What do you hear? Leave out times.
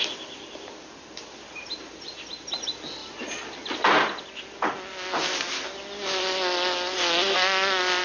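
A flying insect buzzing close by.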